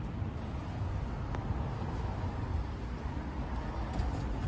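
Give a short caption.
City road traffic on a wet street: a steady rumble of cars.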